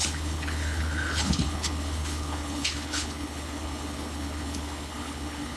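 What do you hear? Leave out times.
Electric fan running with a steady low hum.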